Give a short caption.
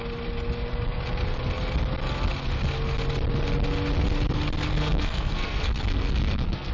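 Porsche 997.1 GT3's flat-six engine pulling under acceleration, heard from inside the cabin. Its pitch rises slowly over a heavy low rumble of wind and road noise.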